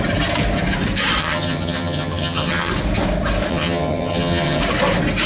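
Juki pick-and-place machine running at speed: a steady whine over a low rumble from its moving placement head, broken at irregular intervals by short hissing bursts.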